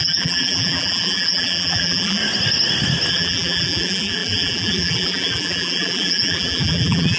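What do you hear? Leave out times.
A steady outdoor chorus of insects chirring.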